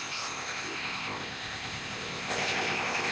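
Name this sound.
background noise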